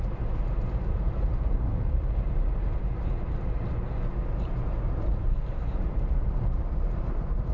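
Steady low rumble of a car driving on the road, heard from inside the cabin: engine and tyre noise with no breaks.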